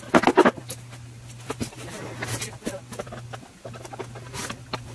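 A rapid cluster of about six sharp knocks and clicks in the first second, then faint scrapes and rustles: a wooden speaker-cabinet panel being pressed into place by hand, its snap-in fasteners clicking home.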